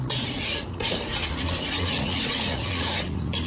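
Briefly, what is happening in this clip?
Metal spoon stirring and scraping a runny flour, salt and water mixture around a plastic bowl.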